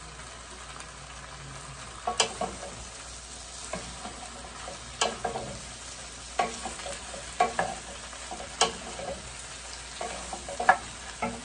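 Sliced mushrooms and carrot sizzling steadily in a hot frying pan, stirred with a wooden spatula that knocks and scrapes against the pan every second or two.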